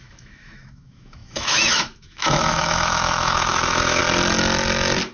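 Cordless drill/driver driving a screw into wooden floor blocking. A short half-second burst comes first, then a steady run of nearly three seconds that stops abruptly.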